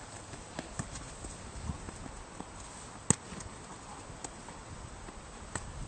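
A football being kicked on a grass pitch: several short, sharp thuds spread through, the loudest about three seconds in, over a low rumble.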